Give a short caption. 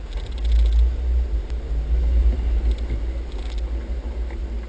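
Four-wheel-drive vehicle driving off-road over sand, heard from inside the cab as a heavy, surging low rumble with occasional light rattles and knocks.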